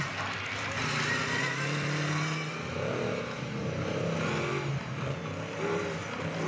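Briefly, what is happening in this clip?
Off-road 4x4 rally cars driven hard across a muddy field one after another, engines revving up and falling back through the gears, with the rush of tyres churning dirt.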